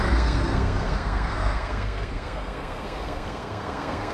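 Helicopter flying over: a steady engine and rotor drone that gradually fades.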